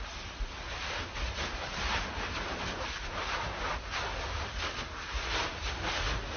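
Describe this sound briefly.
Kīlauea lava fissure erupting: a continuous rushing roar of gas and lava fountaining, broken by many sudden bursts as spatter is thrown out.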